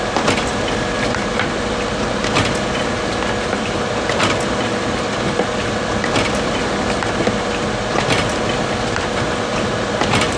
Soundscapes > Indoors
Recorded from my iphone of a toner-based printer at work used to print labels.